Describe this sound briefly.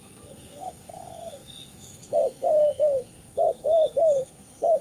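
Spotted doves cooing in short, evenly repeated phrases.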